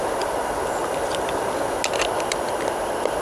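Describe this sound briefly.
Steady outdoor forest ambience, an even hiss.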